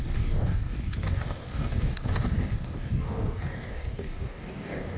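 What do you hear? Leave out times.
Wind buffeting the microphone while a cyclocross bike is ridden over wet, muddy ground, with frequent clicks and rattles from the bike over the bumps.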